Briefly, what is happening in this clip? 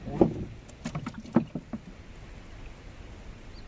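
A cluster of knocks and bumps on a small wooden boat.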